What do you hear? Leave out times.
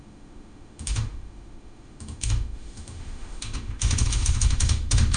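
Typing on a computer keyboard: a few separate keystrokes.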